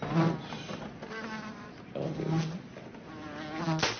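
A housefly buzzing, its drone wavering in pitch and swelling and fading as it flies about. A sudden loud hit comes at the very end.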